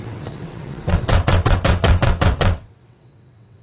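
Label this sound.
door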